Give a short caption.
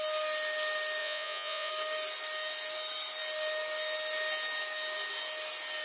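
Spray gun spraying wood stain: a steady, unbroken hiss with a constant whine over it.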